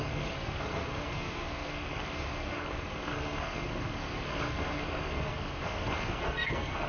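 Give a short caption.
Running sound inside a JR 115 series electric motor car: the steady hum of its traction motors and gearing over the rumble of wheels on track, at an even level with no change in speed.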